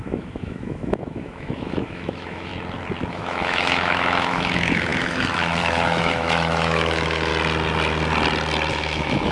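Piper PA-28-181 Archer's four-cylinder Lycoming O-360 engine and propeller at full takeoff power as the plane lifts off and climbs past. The engine sound builds a few seconds in, is loudest through the middle and fades near the end, with wind gusting on the microphone at first.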